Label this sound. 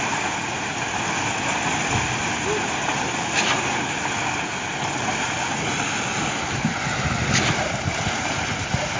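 construction machinery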